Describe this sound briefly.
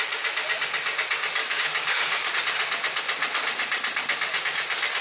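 Excavator-mounted hydraulic breaker hammering at the ground in a fast, steady run of sharp blows.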